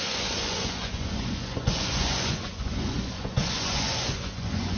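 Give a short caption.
Carpet-cleaning extraction wand hissing.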